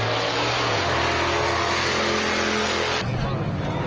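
Racing engines at a drag strip heard from the grandstand, loud and steady, with a sudden change in the sound about three seconds in.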